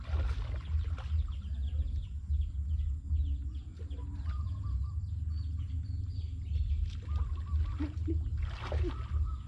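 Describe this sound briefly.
Muddy water splashing and sloshing in irregular bursts as a man wades and scoops through a flooded, weedy field with a woven bamboo basket, over a steady low rumble, with a few bird chirps.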